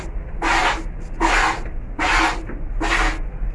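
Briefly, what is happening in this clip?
Cow being milked by hand.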